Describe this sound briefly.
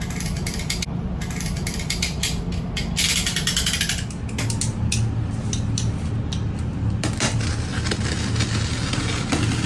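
A box cutter slitting packing tape on a cardboard box, with scattered clicks and scrapes of the blade and hands on the cardboard.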